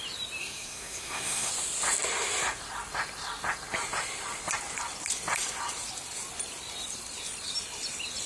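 Rustling through tall meadow grass, then four sharp clicks about a third of a second apart near the middle. Small birds chirp faintly in the background.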